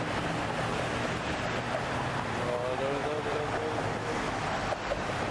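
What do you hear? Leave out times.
Steady roar of passing street traffic, with wind buffeting the microphone and a low engine hum in the first moments.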